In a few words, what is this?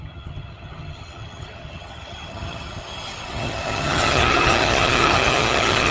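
subway train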